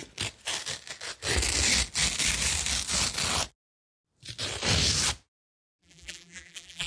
PAPRRip -gs-
Ripping, tearing paper
Recorded on t.bone EM-700 stereo pair microphones into Zoom H4n Pro Black.
paper, paper-rip, paper-tear, paper-tears, rip, ripping-paper, tear, ucs, universal-category-system